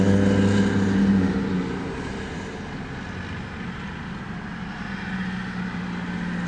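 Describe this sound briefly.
Road traffic.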